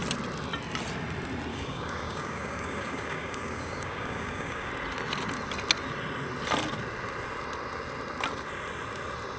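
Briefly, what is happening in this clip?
Handheld gas torch burning with a steady hiss as its flame lights wood kindling, with a few sharp cracks as the kindling catches.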